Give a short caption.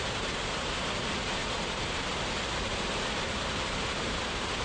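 Steady rush of falling water, an even hiss with no change in level.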